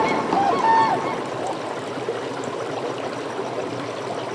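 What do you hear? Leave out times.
Water trickling steadily in a small stream.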